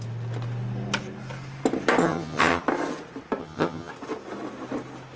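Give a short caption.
3D-printed plastic drawer being slid back and forth in its plastic rails.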